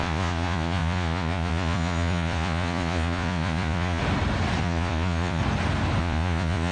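Canal lock filling through open paddles: a steady rush of water with a low, steady hum underneath.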